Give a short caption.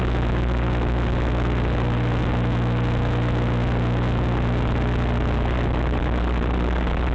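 FPV quadcopter's brushless motors and propellers droning steadily and loudly.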